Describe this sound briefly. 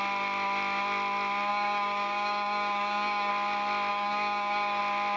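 Small two-stroke engine of a used Ryobi 26cc brush cutter revved up to full throttle and held there.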